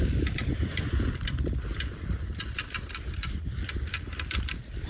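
Fishing line being hauled by hand up through a hole in the ice, giving scattered sharp ticks and clicks, several a second in places, over a low steady rumble of wind on the microphone.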